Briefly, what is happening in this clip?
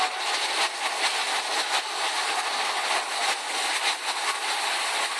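Mine-train roller coaster cars running along the track, a steady loud rattle and clatter of wheels and rapid clicks, heard from a seat in the train.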